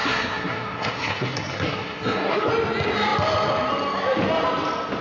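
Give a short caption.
Children's basketball game in a sports hall: many children's voices calling out over one another, with a ball bouncing on the court floor several times, all echoing in the large hall. The sound cuts in suddenly a moment in.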